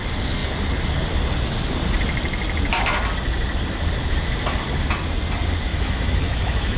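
A steady high-pitched insect drone starts about one and a half seconds in and stops shortly before the end, with a few faint clicks and a low rumble underneath.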